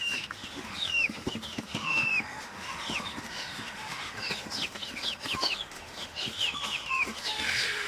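A flock of chicks peeping continuously: many short, high peeps, each falling in pitch, overlapping several a second, with scattered light taps.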